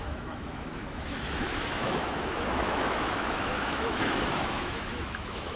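Sea waves washing onto the beach: one surge of surf builds from about a second in, peaks midway and dies away near the end, with wind rumbling on the microphone.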